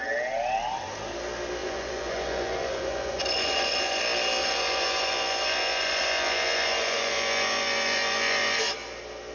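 Bench grinder motor finishing its spin-up to a steady hum, then a steel wheel stud held in locking pliers is pressed against the grinding wheel, a loud grinding from about two and a half seconds in to near the end as the stud's shank is shaved down. The grinding stops while the grinder keeps running.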